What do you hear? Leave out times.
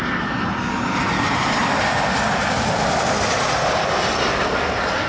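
Narrow-body twin-engine jet airliner on landing approach.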